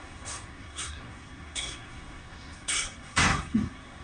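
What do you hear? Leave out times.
Crockery clinking during a meal.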